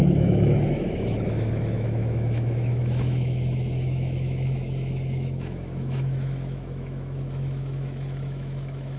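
A steady low engine hum, like a motor vehicle running, which shifts in pitch about half a second in and slowly fades toward the end.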